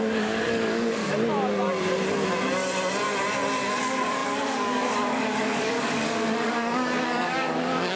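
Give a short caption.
Several dirt-track race car engines revving at once as the cars race past, their pitches rising and falling as they accelerate and shift.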